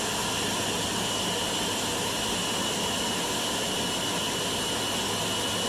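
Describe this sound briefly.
Boeing 777-200ER jet engines idling at close range: a steady loud rush with a high whine held at one pitch and a low hum underneath.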